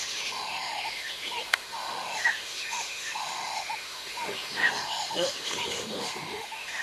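Bush ambience: a low croaking call repeats roughly once a second, with birds chirping higher up.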